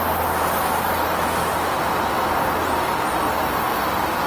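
Small oxyacetylene jeweler's torch flame burning with a steady rushing hiss while it heats a silver-braze joint on a thin bandsaw blade, over a low steady hum.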